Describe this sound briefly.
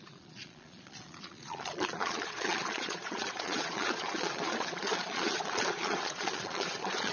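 A hand swishing and scrubbing in a tub of foamy soapy water, washing mud off plastic toys.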